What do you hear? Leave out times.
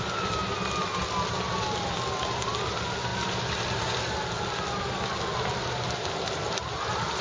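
Two or more emergency-vehicle sirens wailing, their tones slowly rising and falling and overlapping, over a steady rushing noise from the fire hoses and fire-engine motors at a burning building.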